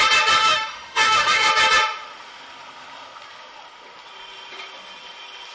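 A motorcycle's electric horn honked twice: a loud buzzing blast of just over a second, then a shorter one. After that only a steady low background of engine and street noise remains.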